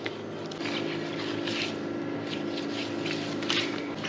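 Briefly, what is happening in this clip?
Knife work on raw shark meat on a wooden cutting board: scattered light knocks and wet scraping of the blade and flesh, over a steady hum.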